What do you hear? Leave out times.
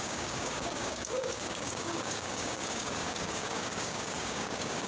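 Steady rain falling into water-filled plastic tubs and onto wet ground, countless drops splashing on the water surfaces.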